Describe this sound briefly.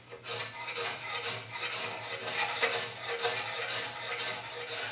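A hand file rasps in quick repeated strokes along the edge of a forged mild-steel spatula blade clamped in a vise.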